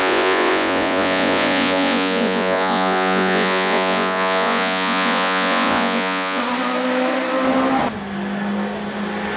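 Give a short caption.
Race car engines at full throttle in a run of short clips, the pitch climbing through the revs and dropping at each gear change as the cars accelerate.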